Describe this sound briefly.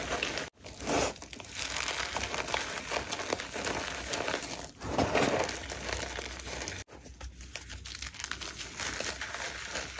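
Blocks of gym chalk crushed and crumbled in the hands.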